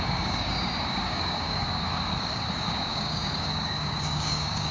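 Steady high-pitched insect chorus, a continuous chirring, over a low outdoor rumble.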